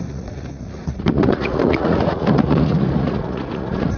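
Skateboard wheels rolling with a steady rumble, broken by several sharp clacks of the board popping and landing.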